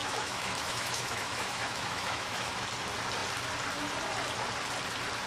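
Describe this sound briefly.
Karaage chicken pieces deep-frying in a stainless steel commercial fryer, the oil sizzling and crackling steadily.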